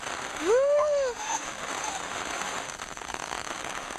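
Steady rain falling, an even patter of drops, with a person calling out a rising-and-falling "woo!" about a second in.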